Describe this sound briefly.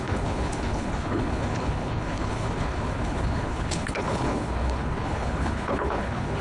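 Water splashing and sloshing as a small carp is dropped into a keepnet at the water's edge.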